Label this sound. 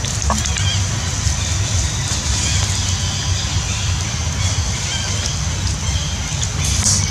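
dry leaves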